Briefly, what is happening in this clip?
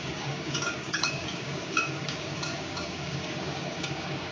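Beaten eggs poured into hot oil in a steel kadai, sizzling, while a flat steel spatula stirs and scrambles them, scraping and tapping against the pan.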